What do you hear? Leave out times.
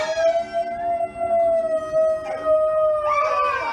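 Dog howling in two long, steady howls.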